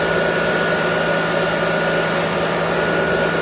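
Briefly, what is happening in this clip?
Pressure washer running steadily with a constant motor hum and the hiss of its spray on the wheel well.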